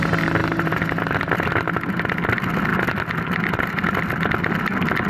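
Mountain bike ride noise: a steady rumble with dense, rapid rattling.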